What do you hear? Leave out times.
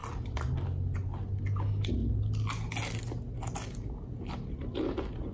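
A person eating close to the microphone.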